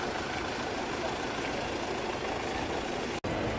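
Steady hum of idling vehicle engines, broken by a momentary dropout near the end.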